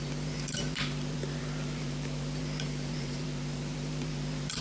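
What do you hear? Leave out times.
Sharp clicks of small metal fly-tying tools, mostly in close pairs.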